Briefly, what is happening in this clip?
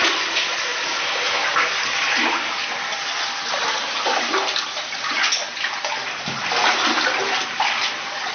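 Water sloshing and splashing steadily as a caver moves through a flooded low cave passage, with many small splashes and knocks.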